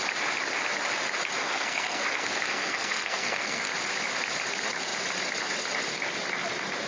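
An audience clapping steadily, a dense, even patter of many hands.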